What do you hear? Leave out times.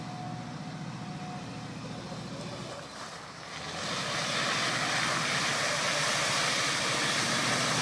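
Chevrolet K5 Blazer engine revving up and down in repeated surges as the truck ploughs through a mud pit.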